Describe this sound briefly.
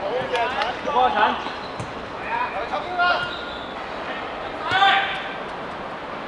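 Football players shouting to one another during a small-sided game.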